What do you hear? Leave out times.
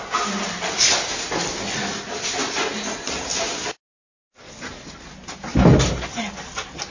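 A dog whimpering amid a run of knocks and scuffing thuds, with a person's voice in the background.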